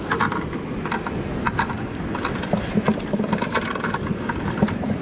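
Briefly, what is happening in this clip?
Steady wind buffeting the microphone over surf, with scattered clicks and rustling as a cast net is gathered up in hand.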